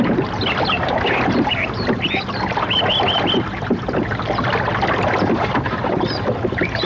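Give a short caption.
River water splashing and babbling.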